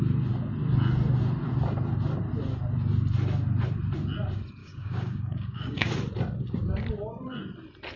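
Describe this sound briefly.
A cloth rubbing against a car's lamp lens and body close to the microphone, scrubbing off leftover window-tint glue, with a steady low rumble under the strokes.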